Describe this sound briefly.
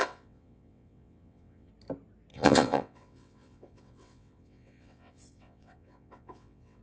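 Kitchen clatter of utensils and dishes knocking against a cooking pot as dried chilies and other ingredients go in.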